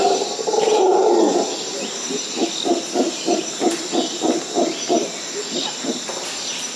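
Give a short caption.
Wild animal calls.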